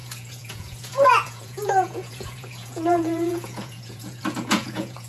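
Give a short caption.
Aquarium filter running with a steady low hum and light water trickle.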